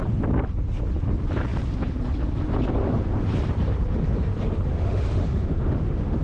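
Wind buffeting the microphone on a boat at sea, a steady heavy rumble with hiss above it.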